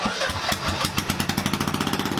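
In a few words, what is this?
tractor engine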